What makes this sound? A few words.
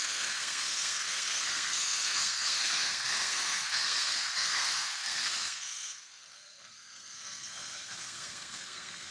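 steam locomotive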